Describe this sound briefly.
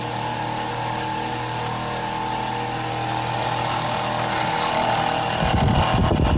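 Antique Manning Bowman 8-inch desk fan running, very loud, with a steady motor hum and the whoosh of its blade. The blade is badly bent and off balance, so the whole fan vibrates.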